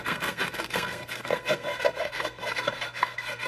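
A knife sawing back and forth through a crusty loaf, the blade running in the slot of a bamboo bread slicer guide: a continuous rasping of quick, closely spaced strokes.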